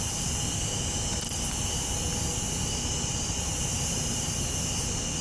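Crickets chirring at night, a steady high trill in a couple of even pitches over low background noise. One faint click about one and a half seconds in and a brief rustle near the end.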